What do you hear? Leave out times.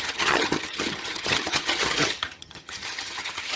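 Thin clear plastic packaging crinkling and rustling in the hands as a strip of small sealed packets of rhinestone drills is pulled from its bag.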